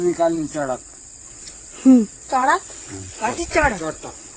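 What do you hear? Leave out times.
A steady high-pitched insect trill, typical of crickets in the grass, running under bursts of talk.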